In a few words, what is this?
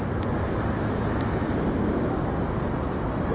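jet airliner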